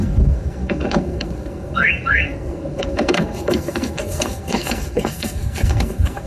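Hand screwdriver driving a self-tapping screw into a plastic mudflap, with a run of irregular clicks and ticks. Two short rising squeaks come about two seconds in.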